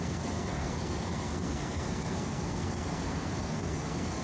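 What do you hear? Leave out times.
Paint booth ventilation running with a steady low hum, with a compressed-air paint spray gun hissing in spraying passes.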